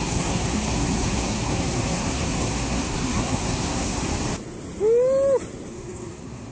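Ocean surf breaking on a sandy beach, a steady rushing noise that cuts off abruptly about four and a half seconds in. A quieter background follows, with one short pitched call that rises then falls in pitch; this call is the loudest sound.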